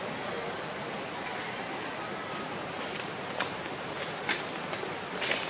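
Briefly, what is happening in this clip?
Steady high-pitched insect chorus, crickets or cicadas droning on one unbroken tone, with a few faint clicks scattered through.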